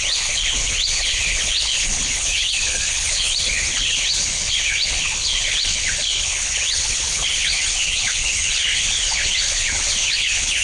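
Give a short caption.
Forest ambience: a steady high insect drone.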